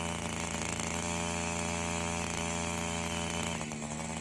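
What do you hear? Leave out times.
Septic vacuum truck's pump and engine running steadily while the suction hose draws sludge out of an aerobic septic tank: a loud, even drone.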